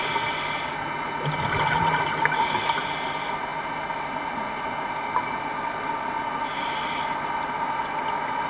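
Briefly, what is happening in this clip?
Underwater sound of a scuba diver breathing through a regulator.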